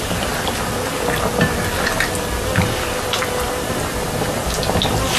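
Chicken and tomato broth simmering in a wok: faint, irregular bubbling pops and ticks, with a slightly louder burst near the end.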